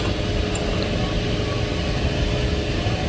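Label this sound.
machine hum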